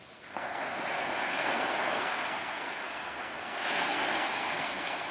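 Ocean surf breaking and washing up the sand in a steady rush. It comes in suddenly about half a second in and swells again about four seconds in.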